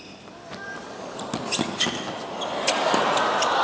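Tennis rally on a hard court: sharp racket strikes and ball bounces with short shoe squeaks. Crowd noise swells over the last second or so.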